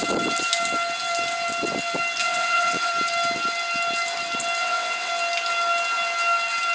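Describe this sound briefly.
Outdoor tornado warning siren sounding a steady two-tone wail.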